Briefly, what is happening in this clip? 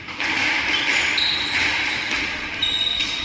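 Squash being played on a wooden-floored court: sharp hits of the ball on racket and walls, and many short high squeaks of court shoes on the floorboards, scattered irregularly.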